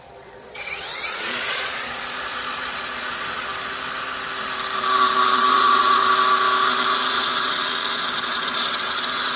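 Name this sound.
power tool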